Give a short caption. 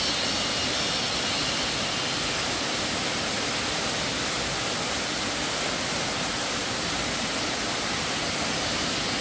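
Steady rushing of flowing stream water, an even hiss that does not change.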